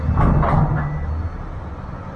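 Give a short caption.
Heavy truck's diesel engine running steadily.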